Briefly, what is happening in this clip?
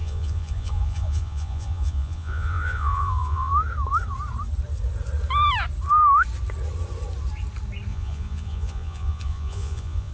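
Baby macaque giving a few high, arching coo calls.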